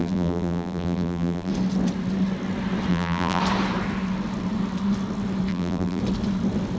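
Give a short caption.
Wind buffeting a bike-mounted action camera's microphone while cycling, over a steady low hum, with motor traffic passing on the road alongside.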